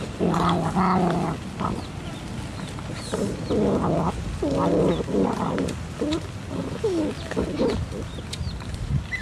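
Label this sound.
dog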